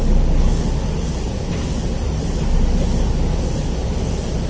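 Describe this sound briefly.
Truck engine running at low speed, heard from inside the cab as it rolls slowly, over a steady hiss.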